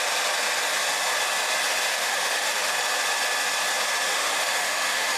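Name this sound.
hair dryer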